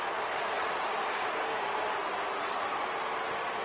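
Steady crowd noise filling a baseball stadium, an even hum of many voices with no single call standing out.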